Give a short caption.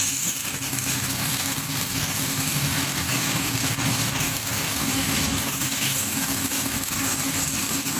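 Manual stick (arc) welding on steel beams: the electrode's arc crackles and sizzles steadily, over a steady low hum.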